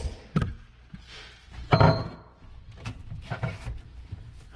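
Knocks and clatter of hand tools and metal pipe parts being handled, about six separate knocks. The loudest comes about one and a half seconds in with a short metallic ring.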